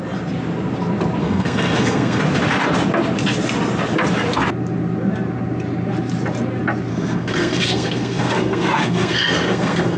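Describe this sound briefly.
Hands and small tools working on copper refrigerant line fittings at a compressor: scattered clicks, taps and rubbing over a steady low hum.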